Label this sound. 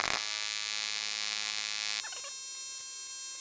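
TIG welder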